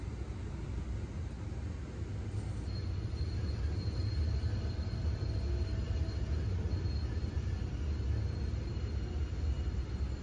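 MBTA Green Line light rail car running, heard from inside the passenger cabin as a steady low rumble that grows a little louder about three and a half seconds in, with a faint high wheel squeal over it.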